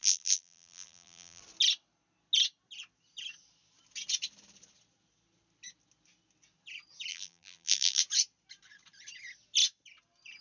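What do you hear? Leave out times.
A flock of budgerigars chirping: many short, sharp calls in quick, irregular runs, with the odd flap of wings as a bird flies.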